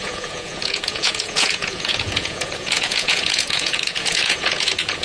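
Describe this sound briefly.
Chicken and spice masala frying in the cooking pot, crackling and spluttering with irregular sharp pops over a sizzle.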